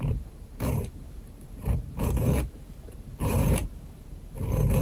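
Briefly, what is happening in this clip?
Needle file worked back and forth across a small brass ring, in several short, irregular strokes.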